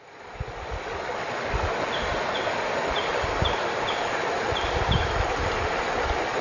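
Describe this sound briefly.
Shallow creek running over rocks.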